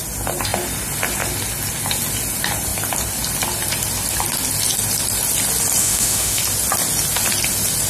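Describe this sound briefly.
Bread-crumb-coated jackfruit seed fingers deep-frying in hot oil.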